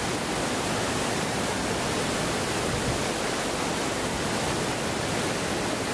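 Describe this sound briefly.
Waterfall pouring onto rocks: a loud, steady rush of falling water.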